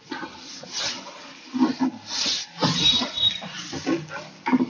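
Whiteboard duster wiping across a whiteboard in short, uneven strokes. A faint high squeak comes in about three seconds in.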